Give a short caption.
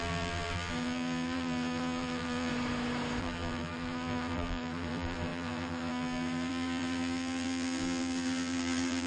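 Racing hovercraft's engine and fan running hard at high, steady revs, heard onboard.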